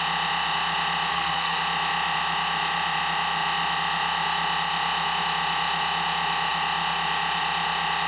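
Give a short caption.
Air compressor and paint spray gun running steadily while primer is sprayed: a constant hiss with a steady hum underneath, unchanging throughout.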